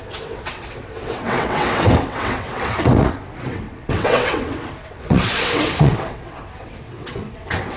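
Cardboard shipping packaging being pulled apart and handled: scraping and rustling with several knocks, the loudest a little after two and a half seconds in.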